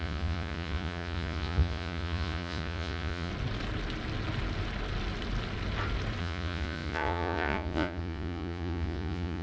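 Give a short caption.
A large wok of bopis stew sizzling and bubbling steadily on the stove, with a low hum underneath.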